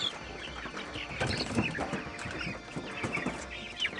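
Young white meat chickens (broilers) peeping and clucking in many short high calls, with wing flaps and scrabbling as they are lifted out of a plastic crate.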